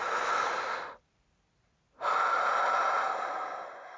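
Two heavy breathy exhales, like sighs: one lasting about a second, then after a short silence a longer one that starts sharply and fades away.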